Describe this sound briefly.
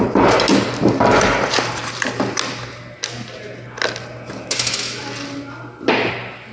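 Plastic fuel-pump canister being prised apart with a screwdriver and handled on a workbench: irregular clicks, snaps and knocks of plastic and metal tools on the bench top.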